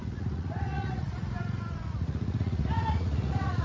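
Motorcycle and scooter engines running in a group ride, one of them close by with a loud, steady low throb. Voices call out briefly over the engines about a second in and again near the end.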